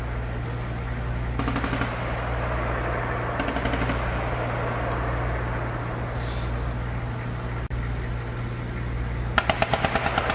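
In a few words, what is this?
machine gun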